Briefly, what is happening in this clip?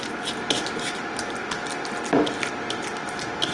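Hands kneading raw ground chicken mixed with egg and seasonings in a mixing bowl.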